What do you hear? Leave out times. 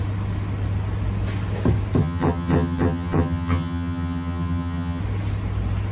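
Cleaver chopping on a wooden chopping block: a quick run of about seven strokes.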